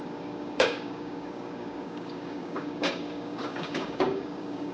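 An electric oven's door and rack clattering as a glass baking dish goes in: a sharp knock about a second in, then a quick run of clanks and knocks around three to four seconds in, over a steady hum.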